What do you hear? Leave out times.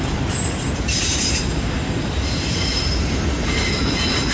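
Autorack freight cars of a CN freight train rolling past through a curve: a steady rumble of wheels on rail, with a high wheel squeal that comes and goes several times as the wheel flanges grind against the curved rail.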